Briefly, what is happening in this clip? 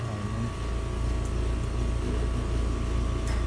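Newly installed Trane HVAC system running.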